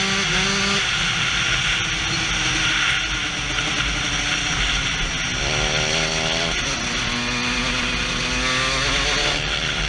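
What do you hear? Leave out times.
Dirt bike engine heard from the rider's helmet camera, its pitch climbing and dropping back again and again as the rider opens the throttle, shifts and rolls off.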